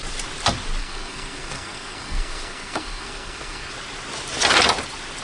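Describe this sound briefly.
Split bamboo strips knocking and clicking against bamboo poles as they are woven into a bamboo wall.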